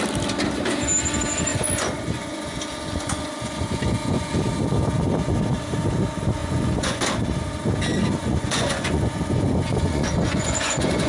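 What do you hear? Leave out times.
Homemade electric firewood processor at work.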